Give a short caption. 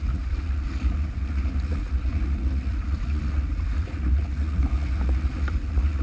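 Windsurf board planing over choppy water, with wind rumbling on the microphone and water rushing under the hull.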